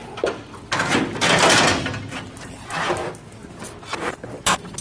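Metal shop-work clatter: a sharp click, then a loud scraping rattle lasting about a second, a weaker scrape and another click near the end.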